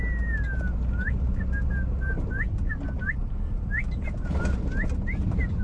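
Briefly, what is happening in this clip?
Heavy truck's diesel engine running steadily as the rig drives slowly, a deep continuous rumble.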